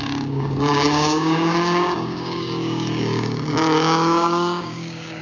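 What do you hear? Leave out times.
Race car engines running around a short oval track, their pitch repeatedly rising and falling as the cars accelerate, lift and pass by.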